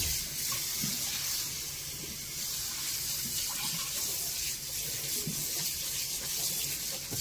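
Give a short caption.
Kitchen tap running full into a stainless steel sink, washing coffee grounds toward the drain.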